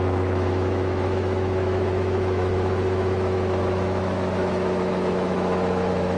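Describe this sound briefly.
Heavy construction machine's diesel engine running steadily under load, a deep hum with a constant drone above it.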